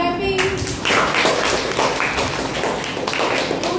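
A classroom of children clapping together, a round of applause that starts about half a second in and lasts roughly three seconds, after a few children's voices.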